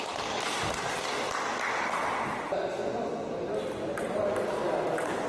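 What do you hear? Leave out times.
Sharp, scattered clicks of a table tennis ball striking bats and the table, with voices in the background.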